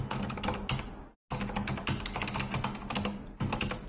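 Computer keyboard typing: a fast, uneven run of keystrokes, broken by a short pause about one and a half seconds in.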